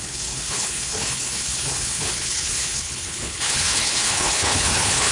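Self-serve car wash high-pressure wand spraying water onto a car: a steady hiss over a low hum. The spray grows louder about two-thirds of the way through, then drops out suddenly for a moment near the end.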